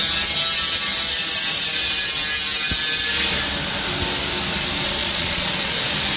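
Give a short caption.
Barth Tornado 60 burner running on its first test firing.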